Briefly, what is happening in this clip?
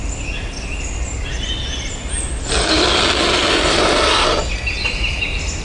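Bushland ambience: many small birds chirp and call throughout over a low steady rumble. Three louder rushes of noise come through.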